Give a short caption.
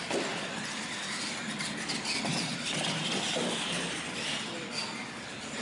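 Radio-controlled monster trucks racing, their electric motors and gears whining up and down with the throttle.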